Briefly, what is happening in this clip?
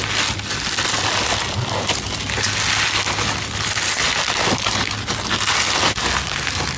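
Green foam-bead slime (floam) being stretched and squeezed by hand, crackling and crinkling as the beads rub and pop.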